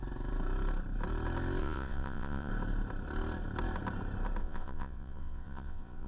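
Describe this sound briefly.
Honda 125 dirt bike engine, just started, idling with an even beat.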